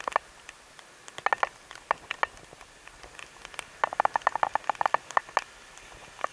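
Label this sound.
camera case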